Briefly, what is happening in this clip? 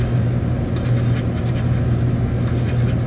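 The back end of a pencil scraping the coating off a scratch-off lottery ticket in several short spells of quick strokes, over a steady low hum.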